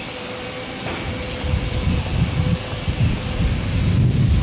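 Wind buffeting an outdoor camcorder microphone: irregular low rumbles gusting in from about one and a half seconds in, over a steady hiss.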